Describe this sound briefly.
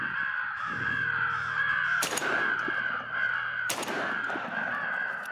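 A crowd of American crows cawing non-stop, overlapping calls, with a few sharp cracks cutting through the din.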